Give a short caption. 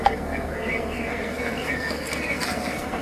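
Small birds chirping in the background.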